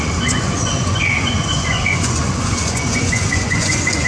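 Forest ambience: a steady insect drone with a bird chirping, ending in a run of short repeated notes, about four a second, in the second half.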